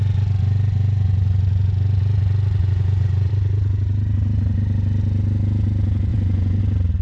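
Thumpstar 140cc pit bike's single-cylinder four-stroke engine running steadily at idle with a ticking that the rider puts down to a valve adjuster nut not done up tight enough. It is switched off near the end and dies away within about half a second.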